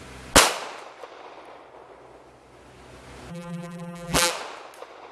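Two single pistol shots from a CZ 75, about four seconds apart, each a sharp crack trailing off in a brief echo.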